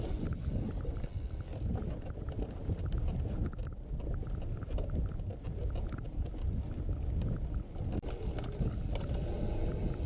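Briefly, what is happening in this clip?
Wind rushing over the microphone of a camera riding on a moving mountain bike, with scattered rattles and knocks from the bike over rough ground.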